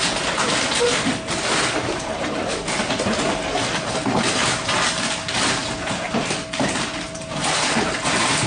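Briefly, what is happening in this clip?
A spoon stirring and scraping in a pot of rice porridge, with irregular knocks against the pot over a faint steady hum.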